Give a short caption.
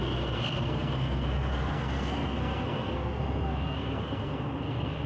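Steady rumble and road noise of a moving vehicle, with a thin high whine that slowly falls in pitch; the rumble grows louder over the first two-thirds.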